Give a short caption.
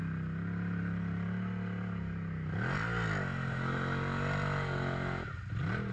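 ATV engine running and revving up and down as it drives through shallow water.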